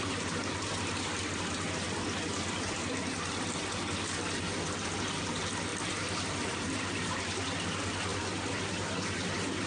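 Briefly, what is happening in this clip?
Steady running, splashing water in an aquarium, with a low steady hum underneath.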